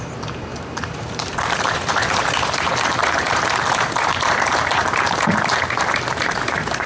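Small crowd applauding. Clapping starts about a second in and dies away near the end.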